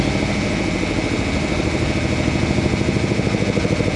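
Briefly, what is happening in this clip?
JR Freight DE10 diesel locomotive approaching, its V12 diesel engine running with a low throb that grows steadily louder. A steady high-pitched whine runs under it.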